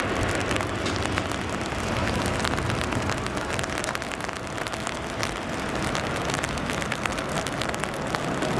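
Airbus A380's four jet engines at takeoff thrust as it lifts off and climbs away, a steady broad rush that eases a little, mixed with heavy rain and many small drops ticking close by.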